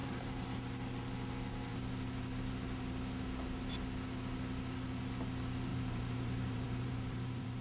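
Steady low hum with a background hiss, beginning to fade near the end.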